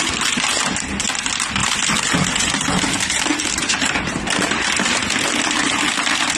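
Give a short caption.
Crusher machine grinding metal, giving a dense, continuous metallic clinking and rattling like many small metal pieces jingling together.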